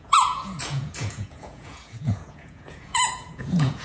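A dog's squeaky toy squeaking twice as the Staffordshire bull terrier chews it, once just after the start and again about three seconds in.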